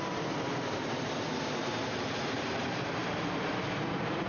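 Airbus A380's four jet engines giving a loud, steady roar as the airliner passes low overhead and moves away, with a faint whine sliding slowly down in pitch at the start.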